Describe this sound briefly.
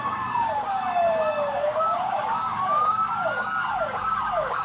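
Emergency-vehicle sirens from a passing convoy of fire trucks and ambulances: a slow rising-and-falling wail.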